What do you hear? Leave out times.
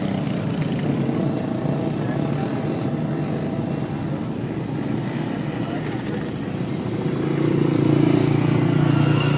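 Engines of off-road vehicles, ATVs, a dune buggy and lifted trucks, running and revving as they pass close by.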